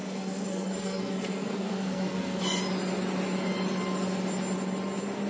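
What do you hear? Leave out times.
Renault MGDR 06.20.45 natural-gas engine and drivetrain of an Irisbus Agora L articulated bus heard from inside the cabin: its pitch climbs as the bus accelerates, holds.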